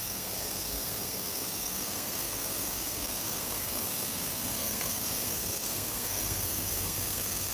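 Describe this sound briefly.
Water hissing steadily from a hose spray gun as a fine mist onto flagstones, wetting the lime-and-sand mortar joints so the mortar will set.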